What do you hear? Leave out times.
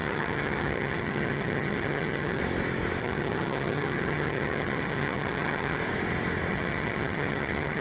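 Honda CBR250R motorcycle engine running steadily under way, heard from the rider's position along with road and wind noise.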